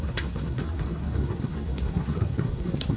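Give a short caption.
Fire crackling.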